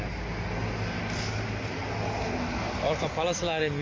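A steady low hum over even background noise, then a person talking from about three seconds in.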